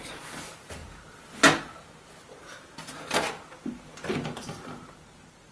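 Hard plastic and metal computer parts being handled: a sharp click about one and a half seconds in, then a few lighter clicks and knocks over the next few seconds.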